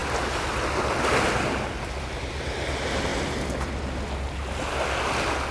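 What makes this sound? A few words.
ocean waves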